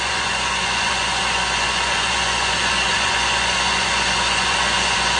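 Electric heat gun running steadily: a constant blowing hiss with a faint high whine.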